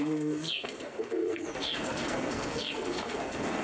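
A flock of domestic pigeons cooing, with low calls near the start and again about one and a half seconds in. Short high chirps come about once a second over a steady background noise.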